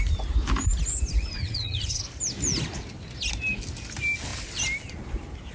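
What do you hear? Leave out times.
Scattered short bird chirps and whistles over faint background noise.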